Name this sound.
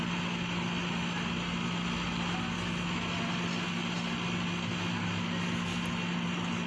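machine hum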